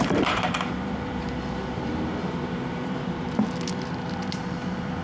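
Steady machine hum of shop equipment, holding a few even tones. A short clatter comes near the start, and a couple of faint clicks come later.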